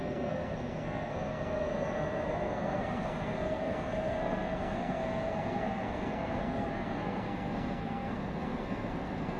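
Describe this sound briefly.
Running sound of Tobu train 9152, a set with GTO-thyristor VVVF drive, heard from inside the car underground: a steady rumble of wheels on rail with faint wavering pitched tones above it.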